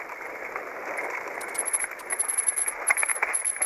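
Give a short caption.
Mountain bike rolling down a rough, rutted dirt trail: tyres crunching over loose stones and the bike rattling and clattering.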